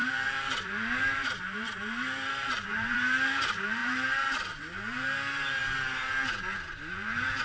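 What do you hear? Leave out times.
Turbocharged two-stroke engine of a 2013 Polaris Pro RMK snowmobile with a BoonDocker turbo kit, revved up and down over and over as the sled is worked through deep snow between trees.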